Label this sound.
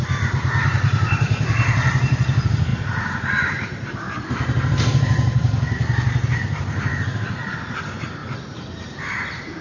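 birds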